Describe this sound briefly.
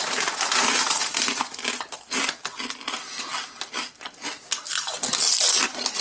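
Foil-lined potato chip bag crinkling and rustling as it is tilted and handled and a hand reaches in for chips.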